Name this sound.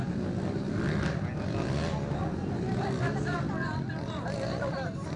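motorcycle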